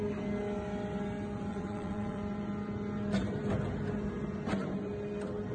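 Hydraulic briquetting press for aluminium scrap chips running: a steady hum from its hydraulic power unit. From about half a second in to about three seconds in a higher whine of several tones sounds over the hum, then a few sharp metallic knocks follow.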